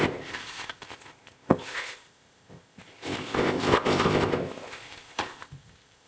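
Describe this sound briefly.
A paper bag rustling and dry wood shavings crunching and shifting as a plastic scoop digs into them, in irregular bursts with a few sharp knocks.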